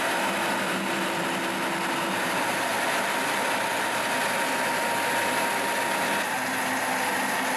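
Milling machine running, its cutter milling a valve relief into a diesel piston crown and throwing off chips: a steady machining noise. The tone of the running changes about six seconds in.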